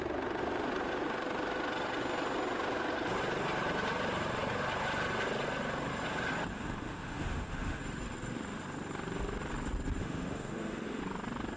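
Airbus (Eurocopter) AS365 Dauphin police helicopter landing: steady turbine whine and rotor noise as it descends and settles onto the grass. Rotor downwash buffets the microphone with low gusts near the end.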